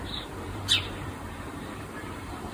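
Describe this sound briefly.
Male sparrow calling over and over.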